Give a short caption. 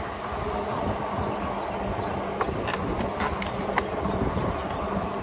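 An e-bike rolling along with the steady buzzing hum of its electric motor over tyre and wind noise.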